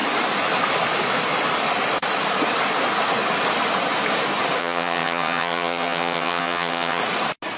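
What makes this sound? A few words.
stream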